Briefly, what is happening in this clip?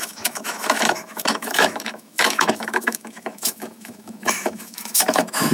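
Light, scattered clicks and knocks of handling.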